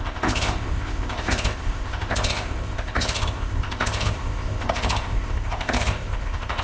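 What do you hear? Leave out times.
Ford 3600 tractor's three-cylinder engine running as the tractor is driven out.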